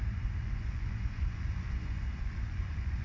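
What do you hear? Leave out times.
Steady low rumble with an even hiss over it: outdoor background noise with no clear single source.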